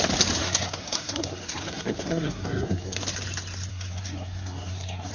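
Domestic pigeons cooing in short low calls, with a steady low hum and scattered light clicks and rustles.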